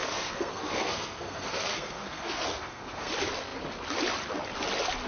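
Feet wading through shin-deep floodwater, the water sloshing and swishing with each stride in an even walking rhythm of a little more than one step a second.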